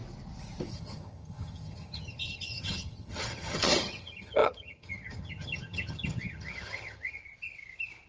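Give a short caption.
Knocks and clicks from an RV's metal rear-window awning cover being pried and lifted free of the putty it was stuck on.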